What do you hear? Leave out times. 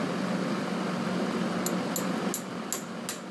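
Farrier's hammer striking metal while shoeing a draft horse.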